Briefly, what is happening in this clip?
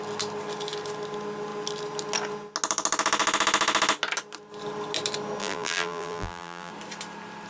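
Small metal snap parts clicking and clinking as they are handled and fitted onto the die of a hand-operated snap-setting press.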